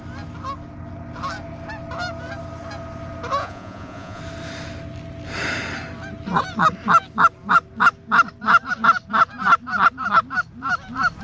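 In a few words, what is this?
goose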